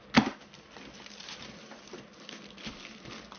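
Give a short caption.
Unpacking a diamond-painting kit by hand.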